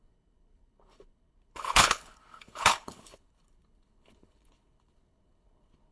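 A shoe stomping on a plastic Hulk action figure: two loud hits about a second apart, with a few smaller knocks just after.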